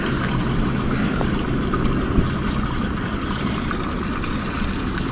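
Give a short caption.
Steady rushing and trickling of running water.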